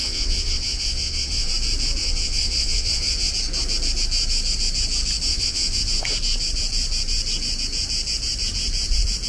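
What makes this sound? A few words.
cicada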